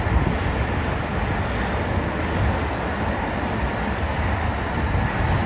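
Amtrak Pacific Surfliner bilevel passenger cars rolling past, with a steady low rumble of steel wheels on the rails.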